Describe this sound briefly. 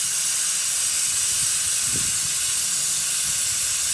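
A 3-foot narrow-gauge steam locomotive venting steam low at its front end.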